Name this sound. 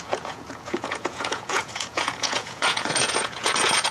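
metal parts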